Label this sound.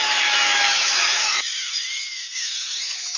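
circular saw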